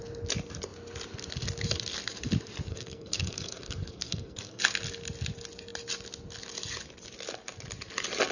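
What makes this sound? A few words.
foil wrapper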